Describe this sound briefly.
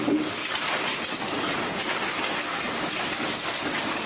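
Steady, loud rushing hiss with fine crackling throughout, with no speech over it.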